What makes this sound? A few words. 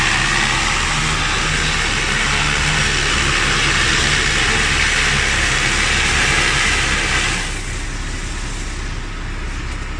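drone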